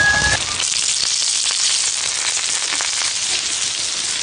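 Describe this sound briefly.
Small fish, chopped chilies and scallions sizzling as they are stir-fried on a hot stone slab over a wood fire.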